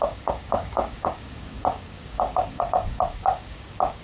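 A string of about fourteen faint, short clicks at an uneven pace, with a short pause a little past a second in, over near silence.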